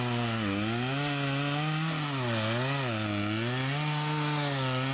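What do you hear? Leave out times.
Gasoline chainsaw running at high revs while cutting through a felled pine log; the engine pitch dips again and again as the chain loads up in the wood and climbs back as it frees.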